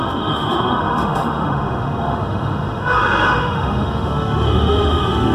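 Steady hiss of static from a Baofeng BF-888S walkie-talkie's speaker while no clear reply comes through: the signal is too weak at about two kilometres range. A vehicle horn honks briefly a little past halfway.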